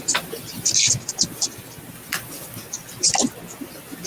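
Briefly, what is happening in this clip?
Folded paper of a paper airplane rustling and crinkling in short bursts as it is handled at the nose.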